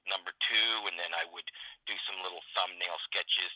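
Continuous speech over a telephone line: a caller talking in short phrases, the voice thin and cut off at the top as phone audio is.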